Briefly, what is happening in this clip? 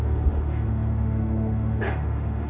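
Steady drone of a Cessna R182 Skylane RG's six-cylinder Lycoming engine and propeller passing high overhead.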